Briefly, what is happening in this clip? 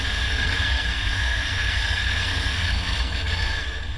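Polaris Slingshot's four-cylinder engine running under way, buried in heavy wind rumble on the hood-mounted microphone.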